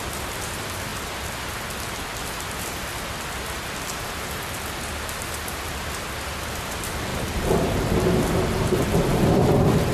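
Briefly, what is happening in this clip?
Steady rain with rolling thunder.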